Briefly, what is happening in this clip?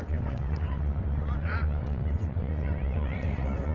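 Scattered shouts and calls from players and people on the sideline of a youth soccer game, over a steady low rumble.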